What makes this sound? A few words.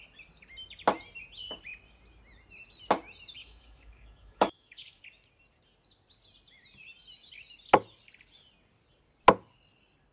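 cleaver chopping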